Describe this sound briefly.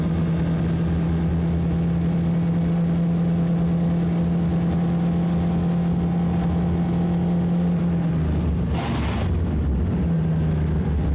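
Volkswagen Polo R Cup's turbo-diesel engine at full throttle, heard inside the race car.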